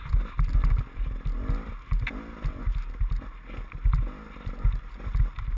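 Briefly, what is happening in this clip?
KTM enduro motorcycle ridden over a muddy forest trail: engine and wind rumble on the microphone, rising and falling unevenly, with tyres working through mud and puddles.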